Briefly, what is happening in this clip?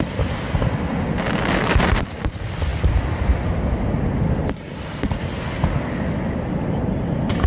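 Fireworks display: shells bursting in an irregular string of sharp bangs, about ten in all.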